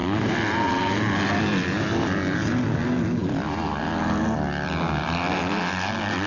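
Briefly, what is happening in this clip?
Several motocross bikes racing, their engines revving up and down in quick, overlapping pitch swings as the riders open and close the throttle.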